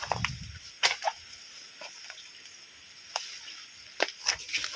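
Crackles, rustles and sharp snaps of leaves and twigs as someone moves through dense undergrowth on a creek bank. There is a dull low thump about half a second in, and the sharpest snap comes about a second in, all over a steady high hiss.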